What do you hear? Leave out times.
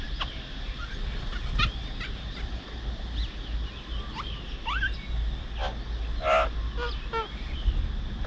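Several birds calling at a feeding table: scattered short chirps and whistled glides.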